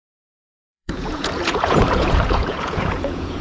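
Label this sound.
river ambience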